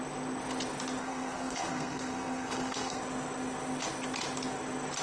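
Scattered clicks of a computer mouse and keyboard keys, about eight in five seconds, over a steady faint hum.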